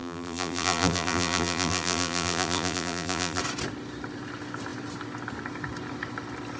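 A skillet of mushrooms in marsala wine being worked back and forth on the stove, giving a rough metal scrape from about half a second to three and a half seconds in. After that the liquid simmers faintly with small pops.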